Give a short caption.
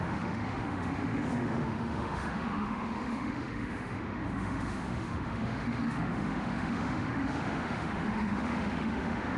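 Residential heat pump outdoor units running: the steady rush of the outdoor fan blowing through the coil.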